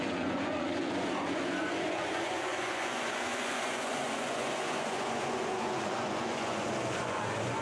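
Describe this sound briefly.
A field of Sport Mod dirt-track race cars running laps, their V8 engines revving and easing as the pack goes around.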